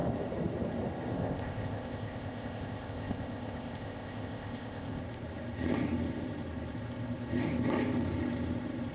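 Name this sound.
thunderstorm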